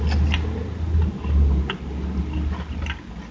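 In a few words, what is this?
chewing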